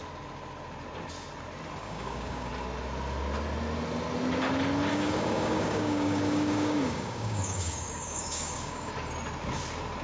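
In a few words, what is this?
garbage truck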